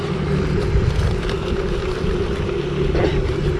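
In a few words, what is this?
engine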